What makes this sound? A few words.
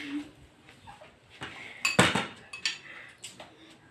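laughter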